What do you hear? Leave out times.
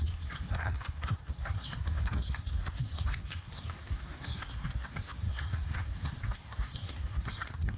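Wild turkeys feeding on gravel: many quick pecking and scratching clicks, with short chirping calls and a few falling yelps from the flock, over a steady low rumble.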